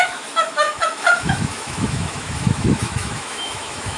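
A woman laughing: a few short pitched bursts in the first second or so, then breathier, lower pulses.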